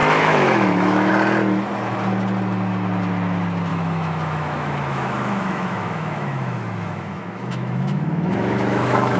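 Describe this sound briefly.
BMW E63 6 Series 4.4-litre V8 with a straight-piped exhaust, heard from inside the cabin while driving.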